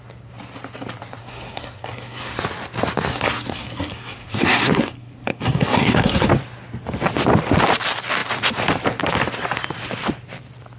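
A rolled paper poster being unrolled and handled by hand: irregular bursts of paper rustling and crinkling, loudest from about four to nine seconds in, with quieter handling before and after.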